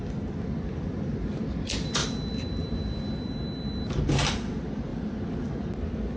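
Keycard-operated locker lock: a sharp click with a softer second click as it releases, a faint thin high tone for about two seconds, then the locker door knocking open about four seconds in.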